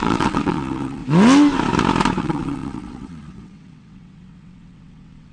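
Porsche 991 flat-six with a Techart sports exhaust, exhaust valves open, revved twice while standing still, the pitch climbing and falling back each time, with a few pops as the revs drop. It then settles to a steady idle about three and a half seconds in.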